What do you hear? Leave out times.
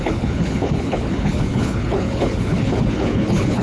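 A long rake of GB Railfreight JNA open box wagons rolling past at close range behind a Class 66 freight locomotive. The wheels clatter over the rail joints in a fast, continuous clickety-clack, with body rattle over a low rumble.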